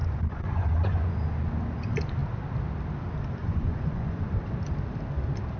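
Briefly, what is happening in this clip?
Steady low outdoor rumble on a trail camera's microphone.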